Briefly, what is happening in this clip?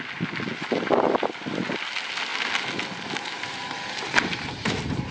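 Honda City sedan driving along a dirt and gravel track: tyres crunching and crackling over loose ground, with engine noise underneath.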